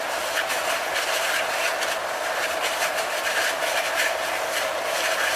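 A paper towel rustling and rubbing in the hands as it wipes oil residue off a glow engine's metal cylinder sleeve: faint, irregular crinkles over a steady faint hum.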